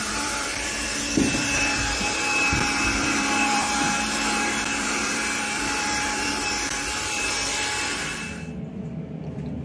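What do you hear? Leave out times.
Cordless drill spinning a rotary brush attachment against stair carpet: a steady whirr of the motor with the bristles scrubbing the pile, agitating heavily stained carpet during cleaning.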